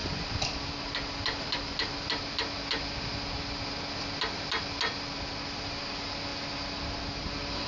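A run of sharp, short clicks, about three a second: eight in a row, a pause of about a second and a half, then three more, the last the loudest, over a faint steady hum.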